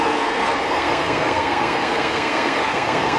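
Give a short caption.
Hand-held hair dryer blowing steadily, a rushing airflow with a steady whine.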